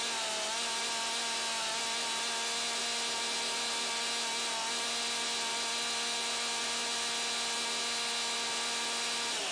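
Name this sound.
chainsaw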